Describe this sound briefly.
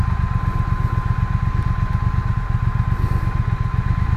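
Triumph Speed Twin's parallel-twin engine running at low speed, a steady low rumble heard from the saddle as the motorcycle rolls through slow traffic.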